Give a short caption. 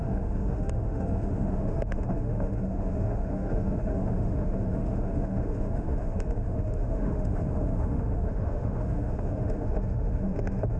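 Wind buffeting the microphone over a steady rumble from a bicycle being ridden at speed, with frequent small ticks and rattles.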